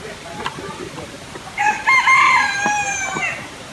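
A rooster crowing once: a single call of nearly two seconds, starting about two seconds in, with a stepped opening and a held, slightly falling end. A few faint knocks are heard around it.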